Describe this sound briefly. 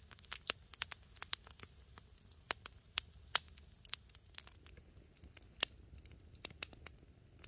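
Wood campfire crackling, with irregular sharp pops and snaps throughout.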